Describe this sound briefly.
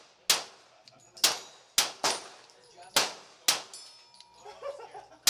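Springfield XD(M) 5.25 9mm pistol firing about seven shots at an uneven pace, some in quick pairs, with steel targets clanging from hits.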